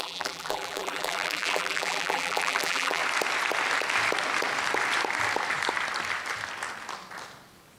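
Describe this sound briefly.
Audience applauding.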